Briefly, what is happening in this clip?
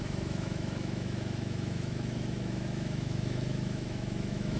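Single-cylinder Yamaha Mio Gravis 125 scooter engine running steadily under way, heard from the rider's seat.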